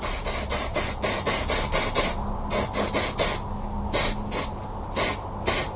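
Aerosol spray can of miniature primer being sprayed in a series of hissing bursts, short and rapid at first, then longer bursts with brief gaps.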